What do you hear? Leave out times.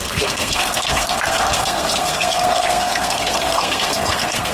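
Raindrops pattering and dripping: a dense, steady crackle of many small drops landing.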